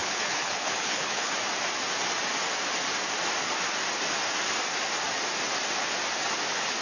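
Large, high-volume river waterfall: a steady, loud rush of white water pouring over rock ledges into a churning pool.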